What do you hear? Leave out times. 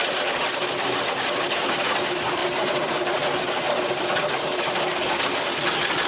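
Simex TFC 400 drum cutter head on an excavator milling tuff rock: a loud, steady grinding clatter of its pick teeth cutting stone.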